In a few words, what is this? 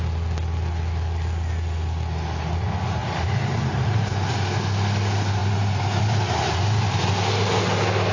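engine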